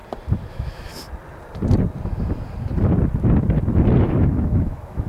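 Wind buffeting the microphone in gusts, a low rumble that builds about one and a half seconds in and eases shortly before the end, with a few faint clicks at the start.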